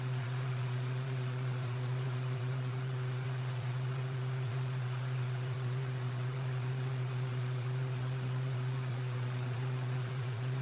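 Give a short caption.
Beechcraft King Air C90's twin PT6A turboprops and propellers running at steady approach power: a deep, unchanging propeller drone with a steady hiss of rushing air over it.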